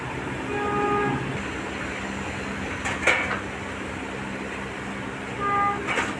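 Street traffic with two short vehicle horn toots, one about half a second in and one near the end, over a steady hiss; a single sharp knock sounds about halfway through.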